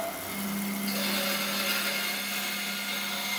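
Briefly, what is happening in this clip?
A bandsaw running and cutting a wooden block to size.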